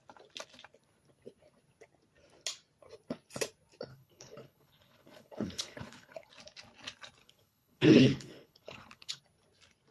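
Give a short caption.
Boiled crawfish being peeled and eaten: shells cracking and snapping under the fingers in short scattered clicks.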